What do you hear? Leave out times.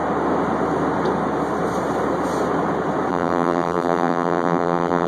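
Steady cabin noise of an airliner in flight: the even rush of the engines and airflow heard from inside the passenger cabin.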